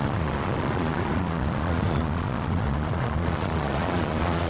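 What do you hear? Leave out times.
Road traffic noise from passing cars, with a steady low engine drone.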